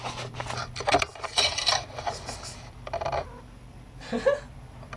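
Handling noise from a GoPro on a telescopic pole being moved around: a rapid, irregular series of sharp clicks, taps and scrapes of hard plastic and metal, over a steady low hum.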